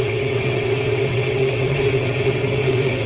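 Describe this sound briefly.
Bandsaw motor running steadily with an even hum.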